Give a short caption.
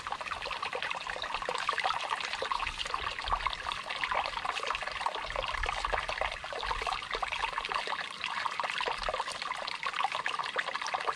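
Shallow stream trickling and babbling over stones, a steady rush of running water.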